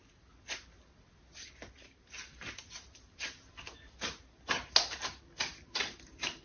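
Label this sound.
slime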